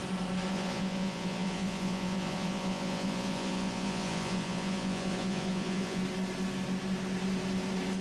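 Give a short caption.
Stainless steel chilli pulverizer plant running steadily: an electric-motor-driven grinding mill feeding a cyclone, giving a loud constant hum with several steady tones over a hiss.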